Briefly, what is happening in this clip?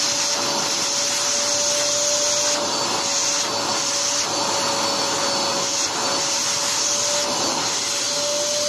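Vacuum cleaner running steadily with its nozzle in an espresso grinder's burr chamber, sucking out old coffee beans, with a steady whine over its rush of air.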